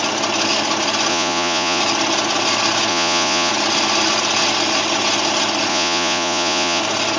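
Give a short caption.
Home-movie film projector running, a steady even mechanical clatter with a constant hum under it.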